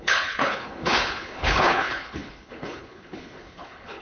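Kitchen drawer being rummaged in and pushed shut: several knocks and clatters, the loudest a thud just under two seconds in, then fainter handling sounds.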